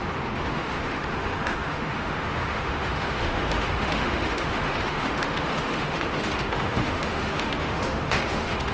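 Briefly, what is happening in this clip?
Heavy rain falling steadily, a constant hiss, with a few faint clicks of a spoon against a plate.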